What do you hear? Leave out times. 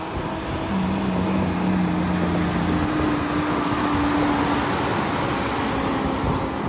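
Heavy diesel truck engine running steadily.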